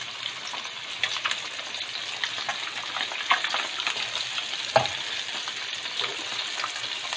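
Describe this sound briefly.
Batter-coated chicken wings deep-frying in hot oil: a steady sizzle with frequent sharp pops and crackles.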